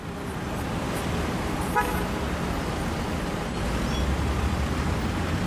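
City street traffic noise, a steady low rumble of cars, with one short car-horn toot about one and a half seconds in.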